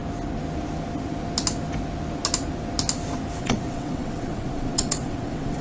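Computer mouse clicks, four of them, each a quick press-and-release pair, over a steady faint hum.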